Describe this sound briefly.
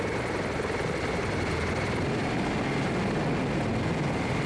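CH-53E Super Stallion helicopter heard from inside its cabin: a steady low rotor hum under a high turbine whine.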